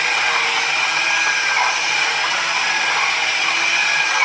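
Haynes HM04R plastic model engine kit running on its small electric drive motor: a steady whir and rattle of plastic gears, crank, cams and valve gear turning over. The mechanism runs stiffly, which the owner suspects is leftover moulding flashing, and the motor's pinion gear is split.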